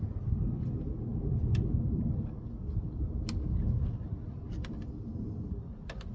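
Low steady outdoor rumble, with a few sharp clicks, several near the end, as nylon trimmer line is fed by hand down a car's sunroof drain tube to clear the clog.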